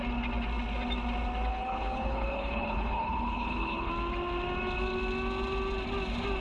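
Side-by-side UTV engine running at trail speed. Its whine holds steady and then climbs gradually in pitch through the middle as the machine accelerates, over a steady low rumble.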